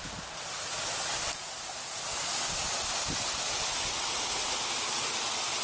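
Rushing runoff water: a steady hiss that grows louder about two and a half seconds in. The water is cutting away the sand foundation under the road's asphalt edge.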